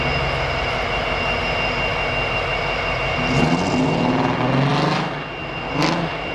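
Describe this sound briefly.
Diesel freight locomotives, a consist of seven, running steadily at close range.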